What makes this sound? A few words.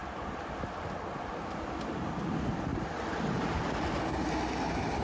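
SUV engine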